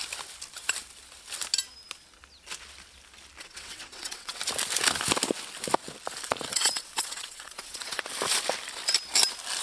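A machete blade and bare hands digging among rocks and dry soil: irregular clinks, knocks and scraping as stones are pried loose and shifted, busiest around the middle and again near the end.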